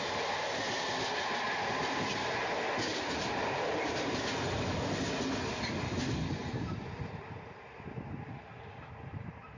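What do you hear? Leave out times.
Container freight train's loaded flat wagons rolling past at speed, a loud steady rumble with the wheels clattering over the rails.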